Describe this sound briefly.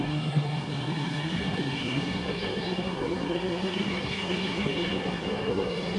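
Electric Class 390 Pendolino train pulling away from the platform.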